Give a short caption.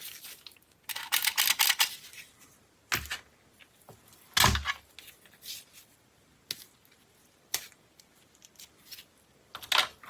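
Close handling noises: textured rubber gloves rustling and rubbing against a Glock magazine, a hard plastic pistol case and its foam lining, with scattered sharp plastic clicks and knocks and a few longer rustling passes.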